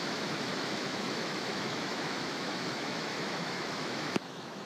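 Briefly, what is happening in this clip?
Brown river in spate rushing through rapids: a loud, steady rush of white water.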